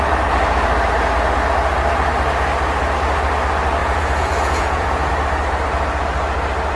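Intermodal freight cars, double-stacked containers on well cars, rolling steadily past on the rails: an even rumble of wheels on track.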